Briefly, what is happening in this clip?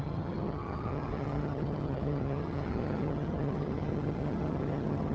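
Suzuki GSX-S1000GT's inline-four engine accelerating hard through the gears.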